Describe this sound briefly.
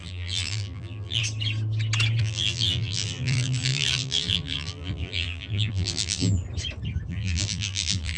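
Small aviary birds, finches among them, chirping and calling in quick short notes.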